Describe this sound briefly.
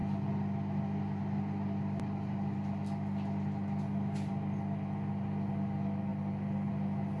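Hoover All In One washer-dryer running with a steady, even hum while its drum turns slowly full of foam. The sound goes with sudslock, where the machine holds back from a fast spin because of too many suds.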